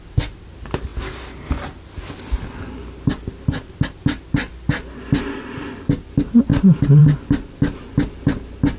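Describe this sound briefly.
Sharpie marker tapping and stroking on a thin wooden model piece while colouring in a small design.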